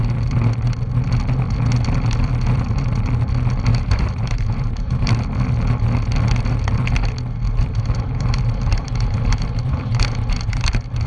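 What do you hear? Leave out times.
Steady low wind buffeting and road rumble on a bicycle-mounted camera's microphone while riding at speed in a bunch of racing cyclists, with a few sharp clicks.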